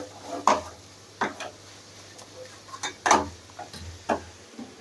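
Wooden spatula knocking and scraping against a metal kadai while stirring mutton bones in a dry spice masala, in irregular clacks about eight times. The mix is being turned so it does not stick to the pan.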